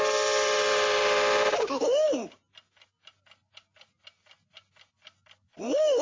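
A loud, harsh held sound cuts off about one and a half seconds in, followed by short warbling tones that rise and fall. Then a clock ticks faintly, about four ticks a second, for some three seconds. The loud rise-and-fall warbling tones come back near the end.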